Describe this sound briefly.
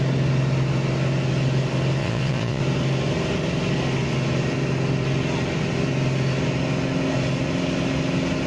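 Single piston engine and propeller of a light high-wing aircraft droning steadily, heard from inside the cockpit.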